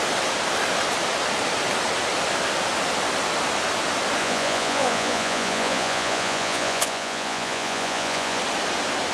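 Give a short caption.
Steady rushing of a waterfall, an even hiss of falling water.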